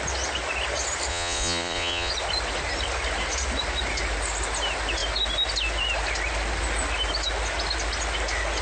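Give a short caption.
Outdoor riverside ambience: the steady rush of a flowing river with many small birds chirping and singing throughout, over a low steady rumble.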